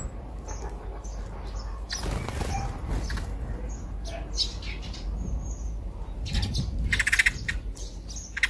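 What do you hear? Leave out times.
Eurasian tree sparrows chirping at a seed feeder.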